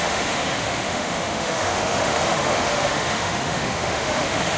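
Storm surf breaking and washing up a sandy beach ahead of an approaching typhoon, a steady wash of noise, with wind blowing through it.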